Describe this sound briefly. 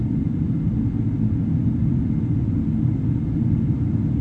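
Cabin noise of a Boeing 777-300ER taxiing on its GE90-115B turbofans at idle, heard from inside the cabin: a steady low drone with a constant hum.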